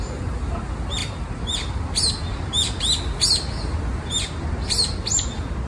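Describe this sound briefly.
Brown-eared bulbul calling in repeated bouts of quick, sharp high notes, with pauses between the bouts.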